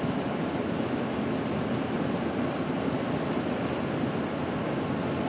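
Steady cabin noise of a pickup truck driving on a snow-covered highway: tyre and engine noise mixed with the windshield defroster fan blowing.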